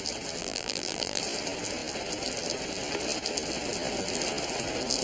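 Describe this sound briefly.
Truck engine running, a steady noise heard from inside the cab that grows gradually a little louder.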